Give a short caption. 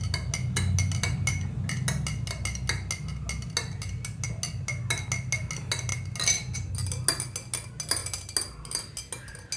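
A spoon stirring in a tall drinking glass, clinking rapidly and repeatedly against the glass as the soap is mixed into the water.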